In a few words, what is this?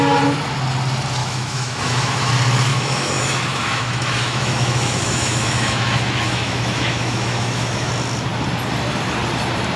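train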